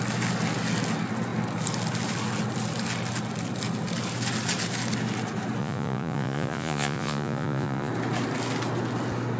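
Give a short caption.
Steady background hum and noise of a street food stall, with scattered light rustling and crinkling as a crepe is rolled and wrapped in a paper cone.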